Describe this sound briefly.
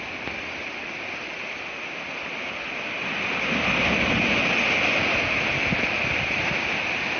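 Small ocean waves breaking and washing up over a stony beach.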